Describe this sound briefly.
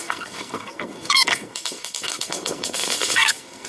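Footsteps on gravel.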